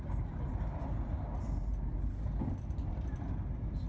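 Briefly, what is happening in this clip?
Running noise heard inside a passenger train travelling at speed.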